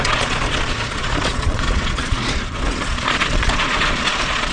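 Bicycle tyres rolling over gravel: a steady crackle with many small clicks of stones under the wheels.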